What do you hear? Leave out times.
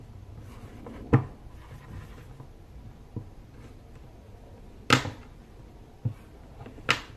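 A small plastic-framed dry-erase whiteboard and its markers being handled, wiped and written on: about ten sharp clicks and knocks scattered through.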